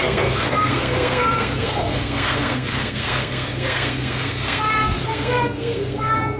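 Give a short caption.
Intermittent voices speaking in short snatches, over a wet cloth being rubbed on a painted wall and water sloshing as the cloth is rinsed in a bowl of water.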